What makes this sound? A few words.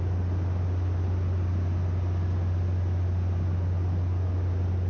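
engine room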